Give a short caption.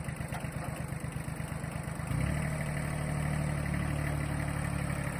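Kubota B1402-M compact tractor's small diesel engine running as the tractor drives at low speed.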